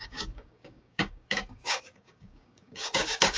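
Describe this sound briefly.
Hand sanding with a small finger sander whose sandpaper is nearly worn out, rubbed along the edges of a painted wooden sign to distress them. Runs of quick back-and-forth scraping strokes.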